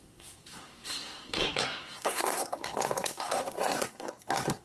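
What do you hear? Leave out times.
Rubbing and wiping on MDF and acrylic pieces with a cloth, in several stretches, with scattered knocks and clicks as the parts are handled and fitted together.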